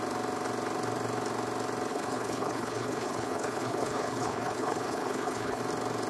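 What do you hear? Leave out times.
A 16 mm film projector running with an even mechanical whirr and a steady hum that does not change.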